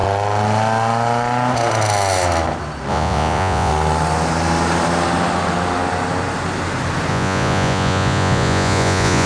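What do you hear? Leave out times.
Street traffic with engines running throughout.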